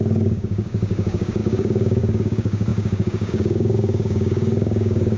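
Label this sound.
motorcycle exhaust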